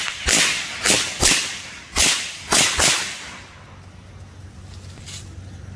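Phantom Thunder Bomb firecrackers going off one after another: about nine sharp bangs at uneven intervals, stopping about three seconds in.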